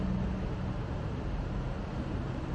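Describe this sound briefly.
Road traffic with the engines of cars and buses passing, a steady rumble that swells and fades as vehicles go by.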